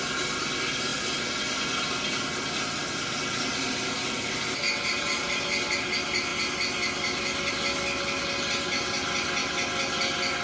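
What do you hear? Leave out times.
CNC boring spindle running with its boring tool cutting the steel bore of a large film wheel's hub: a steady, loud machining noise with several steady tones.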